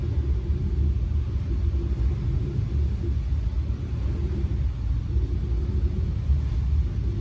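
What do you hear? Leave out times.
Steady low rumble aboard a yacht under way: wind buffeting the microphone together with the boat's engine and hull noise, unbroken throughout.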